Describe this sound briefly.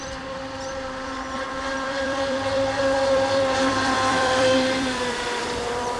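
Proboat Supersonicwake 48 RC boat's Scorpion 4035 800kv brushless outrunner motor running at speed with a steady whine.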